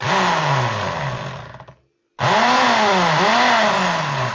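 Handheld electric drill boring a hole through thin aluminium sheet, run in two bursts with a short stop between, the motor's pitch falling and rising as its speed changes under the trigger and the load.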